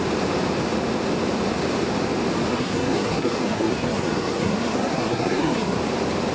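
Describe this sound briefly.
Liebherr articulated dump truck's diesel engine running steadily as the heavy truck drives, with the rumble of the machine on the move.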